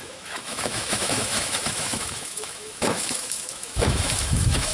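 Two sharp knocks about a second apart among light clicking and rustling, the second followed by a short low rumble.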